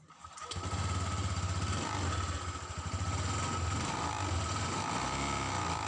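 Honda Vario 150 eSP scooter's single-cylinder engine running, with the rear wheel spinning on the stand; the engine sound comes in about half a second in and then holds steady. This is the demonstration of a rattle ('kemretek') from the rear bodywork that shows at high revs and is later traced to the radiator filler cover.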